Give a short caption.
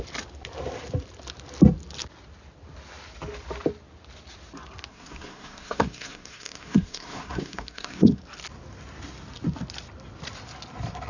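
A wooden log being fitted against an earthen wall: scattered dull thumps and knocks of wood.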